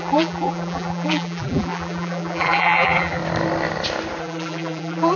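A baby's vocal sounds, small coos at first and a louder raspy squeal about two and a half seconds in, over a steady low electrical hum.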